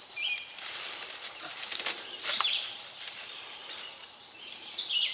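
Dry leaf litter and twigs rustling and crunching as the snake is handled and moved across the forest floor, loudest in the middle with a few sharp snaps. Woodland birds sing short high notes in the background.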